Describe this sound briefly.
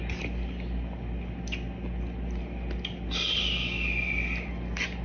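A person chewing a mouthful of creamy pasta, with small clicks of a metal fork against the plate.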